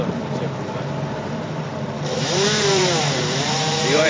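A steady low engine hum, then a chainsaw that starts running loudly a little over two seconds in, its pitch swinging up and down as the throttle varies.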